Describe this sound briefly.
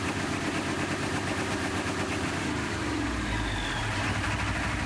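Mechanical P-pump 7.3L Powerstroke V8 turbo-diesel running on an engine run stand, loud and steady.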